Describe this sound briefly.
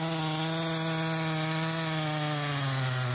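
Husqvarna two-stroke chainsaw running at full throttle while cutting through a large log.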